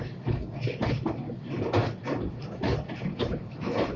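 Narrow-gauge train hauled by a Borsig steam locomotive, heard from an open carriage window while it runs. There is a quick, uneven clatter of about three knocks a second over a steady low rumble.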